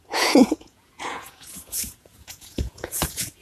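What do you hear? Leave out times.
Rustling and handling noise as a phone rubs against a fleece hoodie.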